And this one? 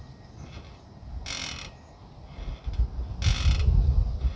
Sound effects > Objects / House appliances
Squeaky rocking chair
The sound is of a rocking chair out on the back patio.
chair, repetitive, rocking, sitting, squeak, wooden